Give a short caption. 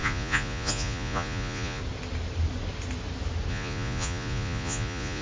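Scattered light clicks and taps of small plastic and metal carburetor parts being handled and fitted back into a motor scooter's carburetor body.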